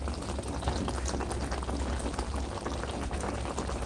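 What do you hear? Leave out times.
Thick green masala chicken curry bubbling and sizzling in a nonstick pan.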